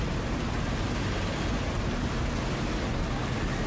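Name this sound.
wind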